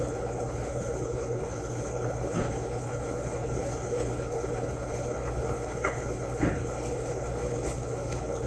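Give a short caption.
Aquarium air pump running with a steady hum.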